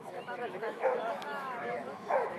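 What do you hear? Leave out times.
Dogs barking over the chatter of a crowd.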